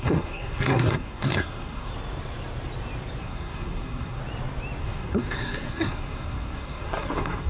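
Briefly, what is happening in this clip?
Fire bricks being slid and set into place on a board, clinking and knocking against one another in a few scattered strikes.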